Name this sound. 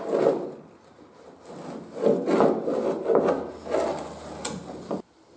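hand plane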